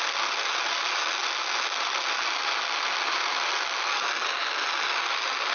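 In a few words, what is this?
gas torch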